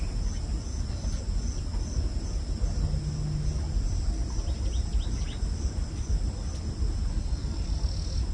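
Crickets trilling faintly and steadily, a high-pitched pulsing chirr, with a few brief faint chirps near the start.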